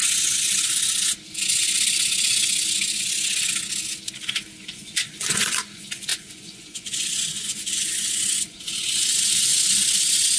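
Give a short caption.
Felt-tip marker rubbing back and forth over paper, a scratchy hiss in long strokes broken by short pauses as the tip is lifted.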